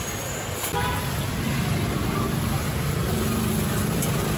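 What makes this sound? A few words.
traffic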